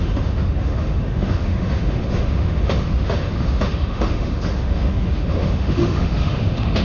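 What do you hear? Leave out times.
Freight train's cars rolling past, wheels clicking steadily over the rail joints in a continuous rumble.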